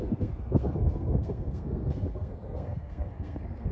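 Wind buffeting the microphone outdoors: an uneven low rumble that swells about half a second in.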